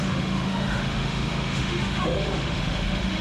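Busy market hubbub: scattered background voices and chatter over a loud, steady low machine hum.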